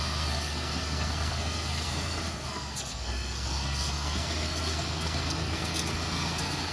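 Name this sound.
bulldozer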